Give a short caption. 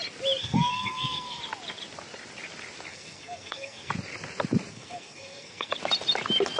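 Small birds chirping in quick high runs.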